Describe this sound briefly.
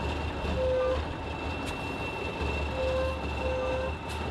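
Off-road trial truck's engine running hard.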